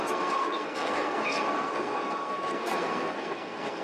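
White Pass & Yukon narrow-gauge train rolling past as its diesel locomotive gives way to the passenger coaches: steady rolling rumble of the wheels on the rails with scattered sharp clicks. A steady wheel squeal sounds through the middle.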